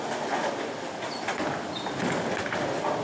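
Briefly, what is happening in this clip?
Bowling centre noise: balls rolling down the lanes with a steady rumble, and pins clattering in a scatter of sharp knocks from several lanes.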